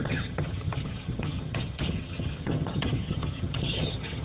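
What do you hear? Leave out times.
Chalk writing on a blackboard: a run of sharp, irregular taps and short scratches as letters are written and underlined.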